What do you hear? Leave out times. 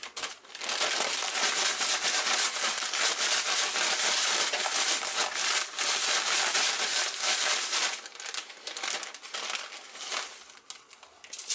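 A one-gallon plastic zip-top bag crinkling as a pork chop is shaken inside it in Shake 'n Bake crumb coating.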